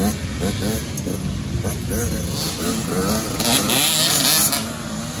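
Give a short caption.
A Yamaha YZ85's two-stroke single-cylinder engine revving up and down as the bike is ridden over a dirt track, its pitch rising and dropping repeatedly through throttle and gear changes.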